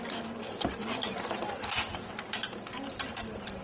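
Rattan swords striking shields and armour in SCA armoured combat: several sharp, separate knocks at irregular intervals, the loudest about two seconds in, with light metallic clinking of armour between them.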